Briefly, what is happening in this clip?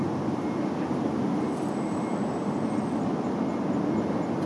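Steady low background noise, even throughout, with no distinct events.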